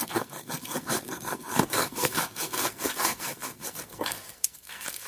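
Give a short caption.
Duct tape on a cardboard shipping box being scratched, picked at and torn by hand.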